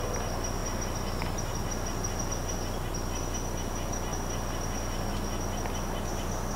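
Insects trilling: a faint, steady high-pitched chorus with a low hum underneath.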